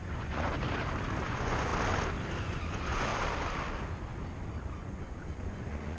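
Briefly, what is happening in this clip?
Wind rushing over the microphone of a paraglider's camera in flight.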